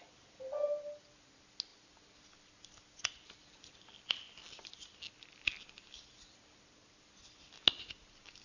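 Plastic clicks and light clatter from the black plugs of a sewing machine foot control cord being handled and pressed together, with a few sharp snaps; a brief squeak sounds about half a second in.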